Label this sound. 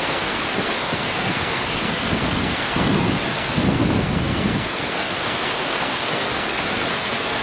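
wind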